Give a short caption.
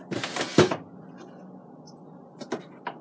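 Air fryer basket being set down on the countertop.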